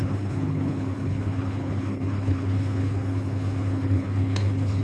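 Steady low machine hum, with one faint click about four and a half seconds in.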